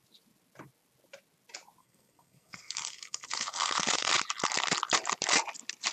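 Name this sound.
card pack wrapper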